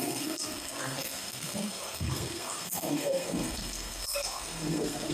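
Oyster pieces sizzling in oil in a frying pan on a gas stove, an even hiss, with a few light sharp clicks.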